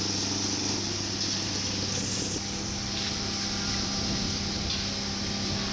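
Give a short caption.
An engine running steadily with a constant low hum, over a dense background of traffic and site noise.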